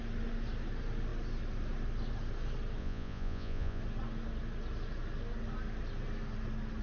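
Street ambience: a steady low rumble with a droning hum that fades in and out.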